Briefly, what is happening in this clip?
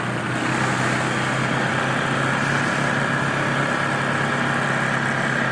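ATV engine running steadily while riding a dirt trail, its pitch shifting a little as the throttle changes.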